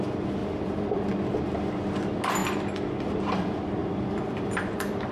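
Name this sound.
hand tools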